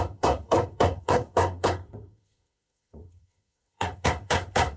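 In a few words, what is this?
hammer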